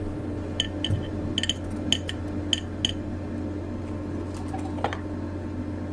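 A quick run of about eight light, sharp ticks over a couple of seconds, then one softer tick a little later, over a steady low hum.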